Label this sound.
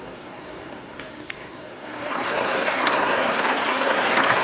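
creek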